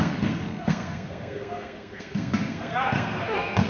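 A volleyball being struck several times during a rally, with sharp slaps that ring on in an echoing gymnasium. Players' voices call out between the hits.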